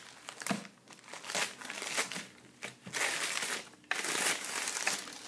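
Newspaper packing crumpling and rustling in irregular bursts as it is pulled off a fingerboard rail, the longest stretch in the second half.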